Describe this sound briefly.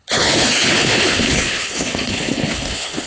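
The fuse of a small 9-shot 200-gram firework cake spitting and hissing after being lit.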